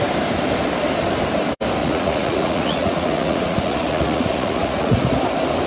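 Muddy floodwater rushing steadily down a ravine and pouring over a pipe laid across it. The sound cuts out for an instant about one and a half seconds in.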